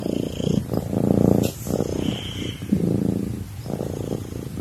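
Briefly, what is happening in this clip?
Domestic cat purring steadily while having its chin and cheeks scratched.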